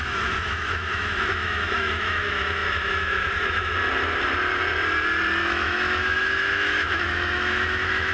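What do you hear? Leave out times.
Onboard sound of an LMPC prototype race car's Chevrolet V8 at speed.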